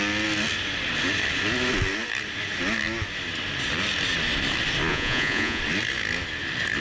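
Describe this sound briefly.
Motocross dirt bike engine heard from on the bike, its revs rising and falling again and again with the throttle and gear changes as it races around a supercross track, with knocks from the rough dirt.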